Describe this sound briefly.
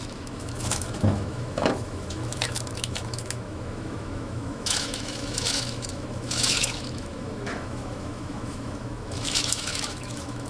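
Water splashing and dripping, with scattered clicks and knocks and a few short louder splashes, over a steady low hum.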